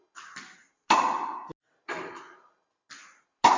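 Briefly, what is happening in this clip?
Tennis balls being struck, about eight sharp knocks at uneven intervals, each ringing out in a reverberant indoor court.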